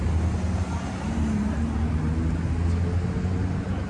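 City street traffic: a steady low rumble of vehicle engines, with faint held engine tones over it.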